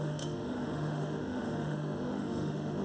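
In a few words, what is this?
microwave oven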